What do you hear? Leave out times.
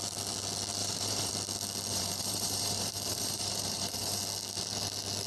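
Stick (manual arc) welding: the electrode's arc crackles and hisses steadily while a continuous bead is laid without lifting the rod. A constant low hum runs underneath.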